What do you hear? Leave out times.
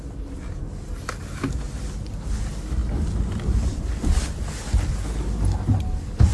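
Suzuki Jimny 5-door heard from inside its cabin, moving slowly over an off-road track.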